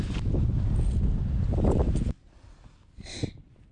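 Wind buffeting the microphone, a loud low rumble mixed with rustling, which cuts off abruptly a little over two seconds in. One short higher noise follows near the end.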